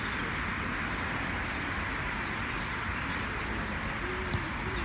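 Outdoor ambience at a football pitch: a steady low rumble and hiss with faint distant voices of players calling. There is one sharp knock about four and a half seconds in.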